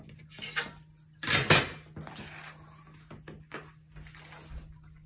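Craft tools and paper handled on a cutting mat: a metal triangle ruler is lifted and set aside, with a knock about half a second in and a louder clatter about one and a half seconds in, then light paper rustling and small taps. A faint steady hum sits underneath.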